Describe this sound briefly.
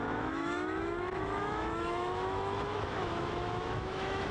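Sport motorcycle engine accelerating and shifting up through the gears: its pitch climbs, drops back at each shift and climbs again.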